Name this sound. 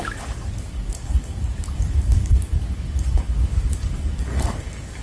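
dripping water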